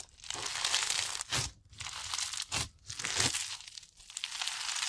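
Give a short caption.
White crunchy slime packed with small beads being squeezed and pressed by hand, crackling and crunching.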